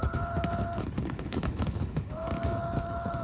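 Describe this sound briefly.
Aerial fireworks going off in quick succession, many sharp bangs and crackles over a continuous low rumble.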